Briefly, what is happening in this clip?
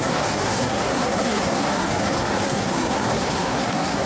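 Heavy rain falling steadily, with the odd sharp drop hit standing out.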